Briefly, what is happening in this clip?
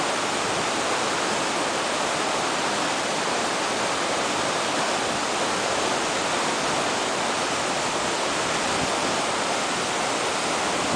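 Glacial meltwater torrent pouring out from under a glacier snout, a loud, steady rush of churning white water.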